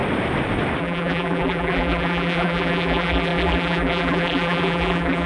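Wind buffeting the microphone of a camera on a moving road bike: a steady, loud rush with no let-up.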